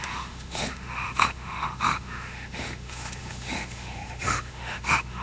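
Micro exotic bully puppy chewing a rubber ring toy, making short dog noises in irregular bursts about every half second to second.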